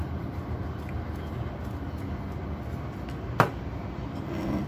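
Steady low background hum with a single sharp knock about three and a half seconds in.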